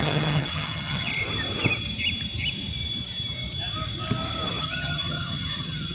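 Outdoor ambience of small birds chirping, with many short rising and falling notes, over a steady high-pitched whine and a low background rumble.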